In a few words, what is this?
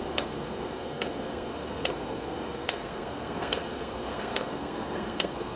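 fuel pump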